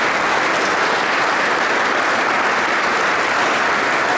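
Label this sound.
applause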